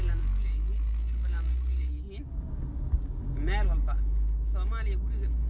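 Steady low rumble of a car heard from inside the cabin, with a woman's voice over it at intervals.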